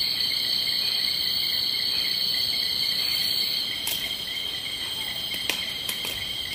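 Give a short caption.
A chorus of night insects, crickets among them.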